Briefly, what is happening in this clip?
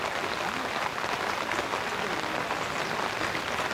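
Steady rain falling, a dense patter of many small drops.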